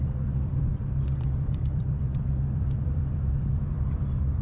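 Steady low machinery rumble, like a running engine, with a cluster of faint clicks at the start and a few single clicks about one to two and a half seconds in.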